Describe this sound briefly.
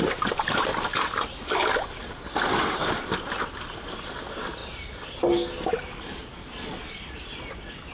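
Muddy ditch water sloshing and splashing.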